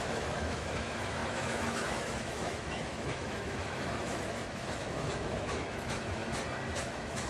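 Coal hopper cars of a long freight train rolling past close by: a steady rumble and rattle of steel wheels on rail. Sharp wheel clicks come thick in the second half.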